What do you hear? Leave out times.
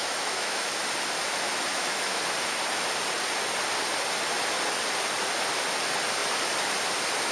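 Small river waterfall.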